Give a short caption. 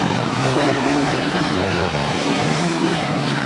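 Several motocross bikes racing past, engines revving up and down as the riders accelerate and back off, with overlapping engine notes that keep rising and falling.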